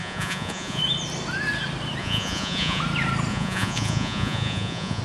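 Birds chirping and whistling in short calls, some quick falling whistles and some short flat notes, over a steady low background rumble.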